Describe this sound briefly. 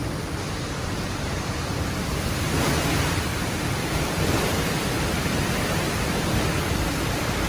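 Hurricane wind and driving rain blowing hard.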